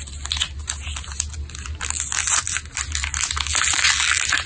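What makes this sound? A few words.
plastic packaging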